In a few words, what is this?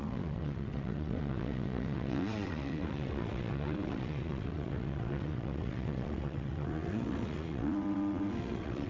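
motorcycle engine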